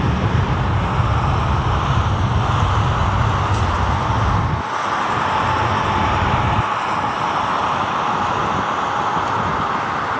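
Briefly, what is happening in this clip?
Airbus A320 airliner's jet engines running at high power through the takeoff roll and liftoff.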